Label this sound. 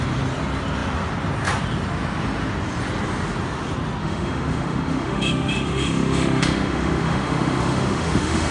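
motorcycle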